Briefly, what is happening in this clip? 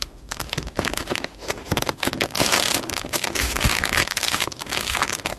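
Irregular crunching and crinkling close to the microphone.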